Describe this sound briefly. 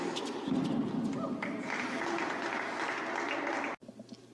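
Tennis serves.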